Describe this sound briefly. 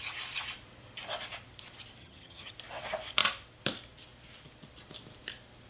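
Hands rubbing and pressing cardstock craft pieces on a paper base.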